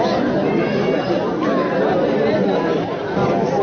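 Indistinct chatter of a crowd, many voices talking at once at a steady level.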